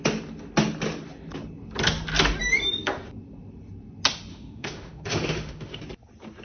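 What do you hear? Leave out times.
Clicks and knocks as a wheeled shopping trolley bag is handled and taken out through a door.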